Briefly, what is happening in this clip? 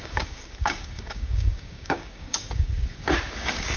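Machete chopping into a wooden branch.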